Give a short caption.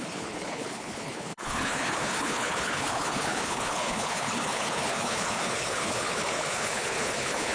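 Shallow rocky stream running over stones and boulders: a steady rush of water.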